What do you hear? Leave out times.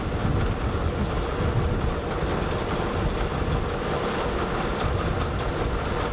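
1977 Gleaner M2 combine's engine running steadily. Its sound shifts abruptly a few times.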